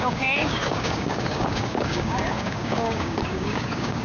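Indistinct voices with several sharp clicks and knocks, the loudest about two seconds in.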